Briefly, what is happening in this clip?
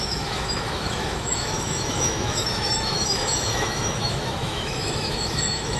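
Hitachi demolition excavator working, its diesel engine rumbling steadily.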